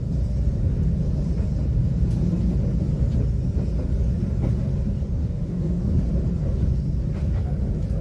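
Executive-class passenger train running at about 45 km/h, heard inside the coach: a steady low rumble of wheels on the rails, with a few faint clicks.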